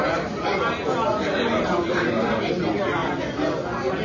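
Overlapping chatter of many people talking at once in a large hall, with no single voice standing out.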